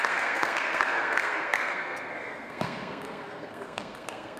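Sharp, scattered clicks of a plastic table tennis ball striking the table and bats, over a hall-wide murmur of spectators that dies down after about two seconds.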